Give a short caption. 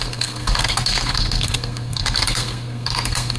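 Typing on a computer keyboard: quick runs of key clicks in bursts, broken by short pauses, over a steady low hum.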